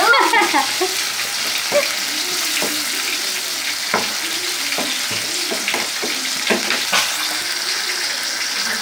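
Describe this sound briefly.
Sambal sizzling in a frying pan while a wooden spatula stirs it, tapping and scraping the pan in short knocks, over a steady frying hiss.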